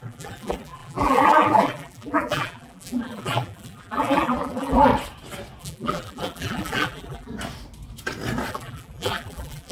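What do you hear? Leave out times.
Two Patterdale terriers play-fighting, barking and yapping in bursts.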